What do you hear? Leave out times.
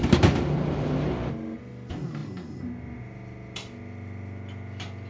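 Wool baling press running.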